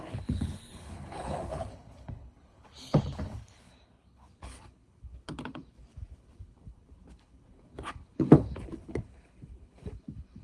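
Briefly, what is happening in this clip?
Plastic inner door trim panel of a Toyota HiAce being handled and worked apart on a wooden workbench: irregular clicks, scraping and knocks of plastic against wood, with a few sharper knocks spread through.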